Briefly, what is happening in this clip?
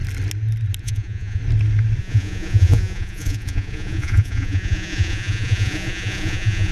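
BMW car engine revving up and down again and again while drifting, heard from a camera on the bonnet under a heavy, steady wind rumble.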